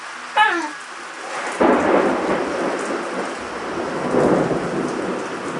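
Heavy rain pouring steadily, with a thunder rumble that breaks in about one and a half seconds in and rolls on for several seconds, swelling again about halfway through. Just before the thunder, a dog gives a brief whine that slides down in pitch.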